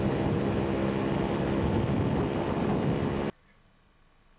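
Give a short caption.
Gusty wind buffeting the camcorder microphone.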